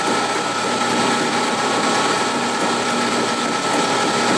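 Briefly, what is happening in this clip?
Pullmax reciprocating sheet-metal machine running steadily as its tool works an aluminium sheet being fed through it, a continuous mechanical clatter.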